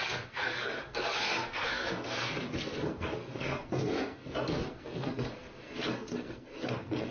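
Moving fillister plane with a skewed iron cutting a rabbet along a board's edge: a series of rasping strokes, about one a second, with a knock about halfway and shorter, quicker strokes after it.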